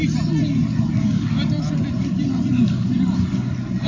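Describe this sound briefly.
Indistinct voices of players talking across an outdoor pitch over a steady low rumble, with a few brief sharp knocks.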